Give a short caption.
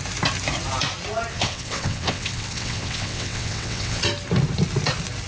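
Food frying in a pan with a steady sizzle while a utensil stirs it, knocking and scraping against the pan.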